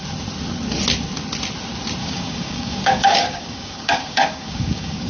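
Perforated steel ladle spreading and levelling rice in a large aluminium pot, with soft scraping and about half a dozen sharp metal clinks against the pot, over a steady low hiss from the simmering pot.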